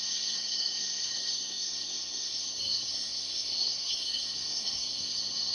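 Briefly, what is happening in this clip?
Dense chorus of night insects: a steady, high-pitched buzzing and trilling.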